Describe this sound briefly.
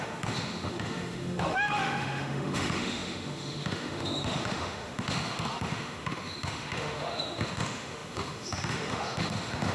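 A basketball bouncing and being dribbled on a hard court, short thuds scattered throughout, with players' voices calling and talking over it.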